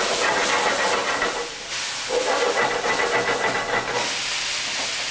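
Pork cutlets sizzling hard in a cast-iron skillet of browned butter and lemon juice, a steady hiss that twice carries a thin whistling note for about a second and a half.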